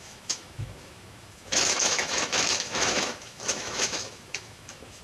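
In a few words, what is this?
clothing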